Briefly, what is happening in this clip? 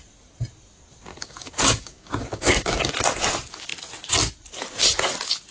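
Hands squeezing, mixing and stretching slime, making irregular sticky crackles, pops and tearing sounds.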